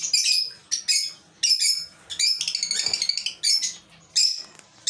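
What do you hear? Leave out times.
Black-eyed albino lovebirds chattering.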